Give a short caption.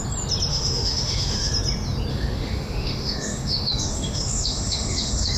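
Several songbirds singing at once, overlapping songs full of fast, high trills and repeated phrases, over a low steady background rumble.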